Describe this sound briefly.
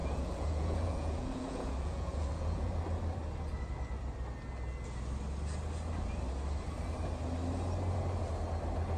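Heavy diesel engines of dump trucks and a bulldozer at work, a low engine drone that rises and falls as the machines load and ease off.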